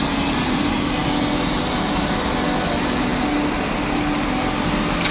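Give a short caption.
Hyundai crawler excavator's diesel engine and hydraulics running steadily with a constant hum.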